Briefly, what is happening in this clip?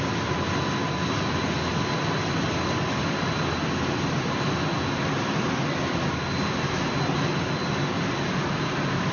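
Snack pellet production line machinery running: a loud, steady factory din with a low hum and a faint high whine held throughout.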